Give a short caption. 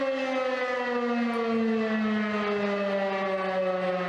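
Civil defence siren sounding in remembrance of the Ghetto Uprising.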